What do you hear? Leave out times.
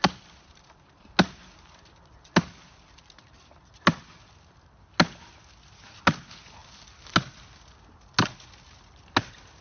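Fiskars X15 short chopping axe biting into a fallen tree trunk.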